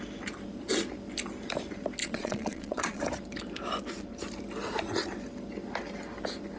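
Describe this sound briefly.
A person eating rice with chopsticks from a bowl: chewing and other mouth sounds close to the microphone.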